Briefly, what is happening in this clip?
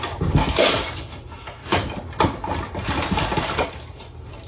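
Someone rummaging through a pile of belongings: rustling, with clattering knocks of small objects being picked up and set down.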